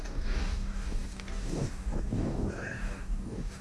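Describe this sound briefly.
Ski-Doo Skandic 900 ACE snowmobile, a three-cylinder four-stroke, running under way across snow, its engine pitch rising and falling as it changes speed, with wind rushing over the microphone.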